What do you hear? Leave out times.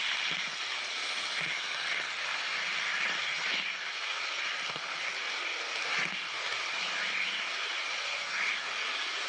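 N-gauge model train running on its track, heard close up from the moving train: a steady whirring hiss of the motor and wheels on rail, with irregular sharp clicks as the wheels cross rail joints.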